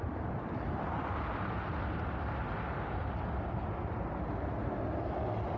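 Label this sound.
vehicle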